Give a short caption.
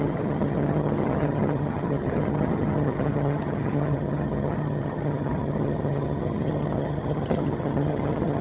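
Motorcycle engine running steadily while being ridden, mixed with wind rushing over the microphone.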